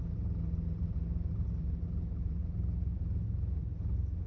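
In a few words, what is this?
bus engine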